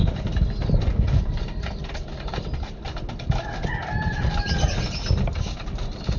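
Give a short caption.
A flock of racing pigeons flapping and clapping their wings as they jostle over a grain feeding tray.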